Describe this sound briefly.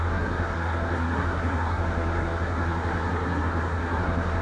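Light aircraft engine and propeller running steadily at constant power: a loud, even drone with a strong low hum and no change in pitch or loudness.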